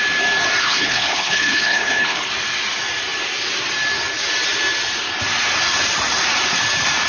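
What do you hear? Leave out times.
Levoit cordless pet-hair stick vacuum running continuously as it is drawn along the floor.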